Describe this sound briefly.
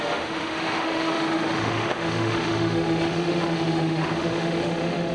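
Twin 4.3-litre V6 petrol engines of a Princess 266 Riviera powerboat running flat out, a steady engine note over the rush of water and wind.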